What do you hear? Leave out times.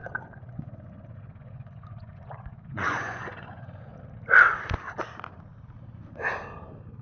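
A diver in the water breathing hard.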